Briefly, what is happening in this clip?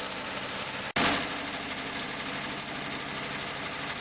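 Red single-cylinder diesel engine driving a rice-husk grinding mill, running steadily under load with a fast knocking beat as husks are milled into fine powder.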